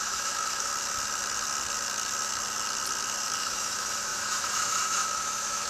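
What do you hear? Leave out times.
Bench-mounted wire wheel running with a steady whine while a rifle's steel barrel and action are pressed against it. Each time the metal is pushed in, the motor's pitch dips and the wires scrub with a hiss. This is carding off loosened, converted rust ahead of rust bluing.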